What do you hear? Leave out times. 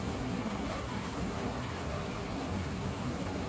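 A New Holland TC5.30 combine harvester running at a steady 2200 rpm: a loud, unchanging mechanical din with a low hum under it.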